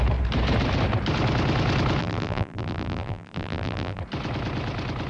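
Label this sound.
machine gun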